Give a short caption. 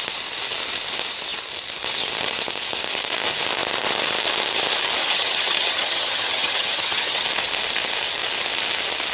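Red-hot metal ball pressed into a burger, sizzling and crackling as it sears the bun, patty and toppings.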